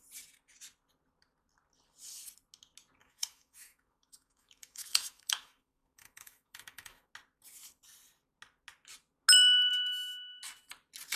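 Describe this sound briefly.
Origami paper being folded and creased by hand: short, faint rustles and scrapes of paper and fingertips.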